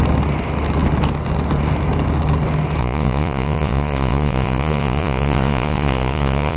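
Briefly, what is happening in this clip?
Steady engine hum and road and wind noise from a vehicle driving along a city street.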